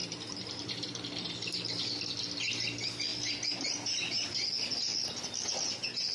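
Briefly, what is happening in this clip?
Birds chirping and twittering in a dense, continuous chatter.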